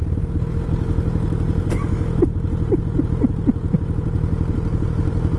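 Motorcycle engines idling steadily at a standstill: a Honda Grom 125 with a sports bike alongside. A few short chirps come about two and a half seconds in.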